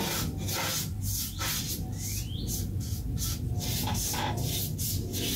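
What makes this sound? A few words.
paintbrush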